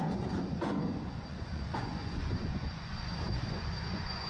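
Semi-truck diesel engine running as the rig pulls away, a steady low rumble, with two short loud noises within the first second.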